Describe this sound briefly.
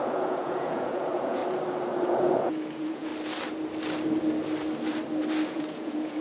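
Steady drone of a distant engine.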